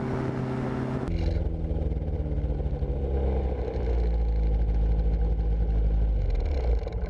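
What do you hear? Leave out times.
Ultralight trike's engine and propeller.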